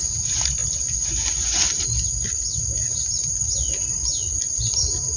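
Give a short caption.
Steady high-pitched insect drone of crickets or cicadas.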